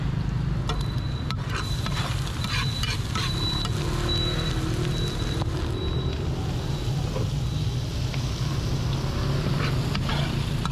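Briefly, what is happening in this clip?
Oil sizzling in a large flat iron frying pan of rice-flour cake, with a metal spatula scraping and clicking against the pan many times, over a steady low hum.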